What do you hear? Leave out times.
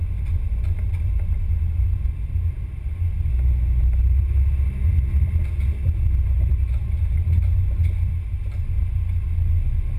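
Steady low rumble picked up by the camera riding on an RC rock crawler as it drives over a bumpy dirt trail, with a few light clicks.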